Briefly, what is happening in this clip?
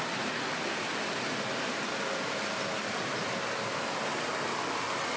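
Steady rushing background noise, an even hiss with a faint steady tone, with no distinct voices or clicks standing out.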